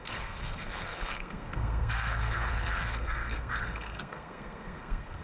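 Cordless DeWalt drill driving the small 10 mm bolts of a locking hub cover in snug, in two short runs: one of about a second near the start, then a longer, broken run from about two to nearly four seconds in.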